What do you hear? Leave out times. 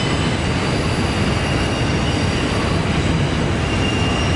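Double-stack freight train rolling past, its wheels squealing in thin high tones as it takes the curved trestle over the steady rumble of the cars.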